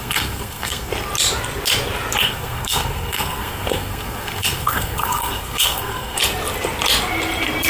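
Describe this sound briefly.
Close-miked chewing of a mouthful of mutton.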